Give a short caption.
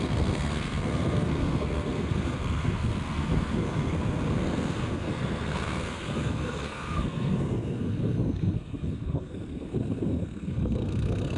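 Kubota M6040 tractor's diesel engine running steadily under load as it drags a disc puddler through a flooded, muddy paddy.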